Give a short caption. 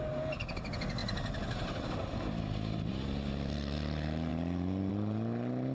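Fiat Punto rally car driven flat out on a gravel stage, its engine working hard as it slides past.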